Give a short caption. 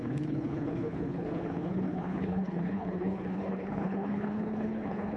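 Autocross race trucks' engines running hard as they drive round a dirt track, several engines overlapping. The engine note holds steady.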